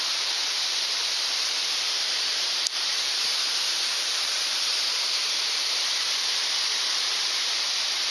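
Water pouring over the steps of a river weir dam and churning in the whitewater just below, a loud, steady rush with one brief break about two and a half seconds in.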